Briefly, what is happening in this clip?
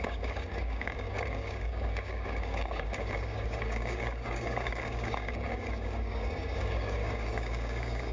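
Trailmaster 200 XRX's small engine running at a steady cruising speed on a dirt trail, with a heavy, constant rumble and no changes in revs.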